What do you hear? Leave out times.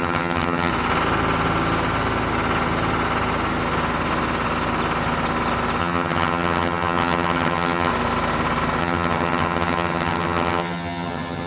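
Diesel tractor engine running with a steady knocking beat.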